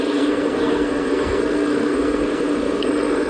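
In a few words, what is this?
RC excavator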